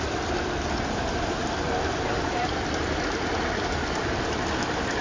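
Steady rushing noise of running water.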